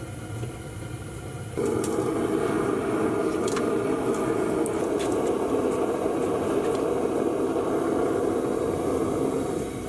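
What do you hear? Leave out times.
A small backyard furnace firing, its burner running with a steady rushing noise over a low rumble. The level steps up and down a few times between shots.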